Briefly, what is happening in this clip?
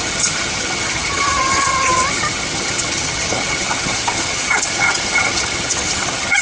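Newborn Dalmatian puppies squeaking while they nurse.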